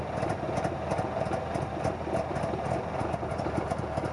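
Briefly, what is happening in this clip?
1938 DKW F7's 692 cc two-cylinder two-stroke engine idling steadily with a rapid, even putter.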